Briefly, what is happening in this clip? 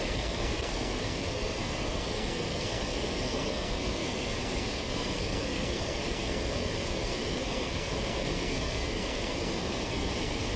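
Water spilling over a low concrete weir into a river pool: a steady, unbroken rushing.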